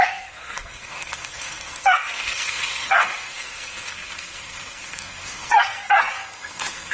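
Hunting dog barking in short, single sharp barks: about five loud ones spaced a second or more apart, then a couple of fainter ones near the end.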